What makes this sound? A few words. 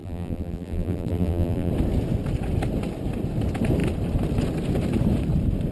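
wind noise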